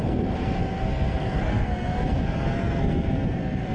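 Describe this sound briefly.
Two-stroke Yamaha Aerox scooter engine at full throttle.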